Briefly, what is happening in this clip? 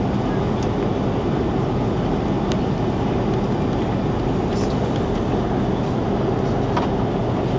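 Steady cabin noise of an Airbus A330-300 climbing out after takeoff: its Rolls-Royce Trent 700 engines and the rush of air, heard inside the cabin at a window seat over the wing. A few faint clicks sound over it.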